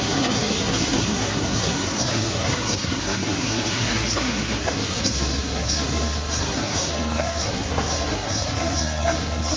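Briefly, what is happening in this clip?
EMD GR12 diesel locomotive sounding its horn in three pairs of blasts as it approaches.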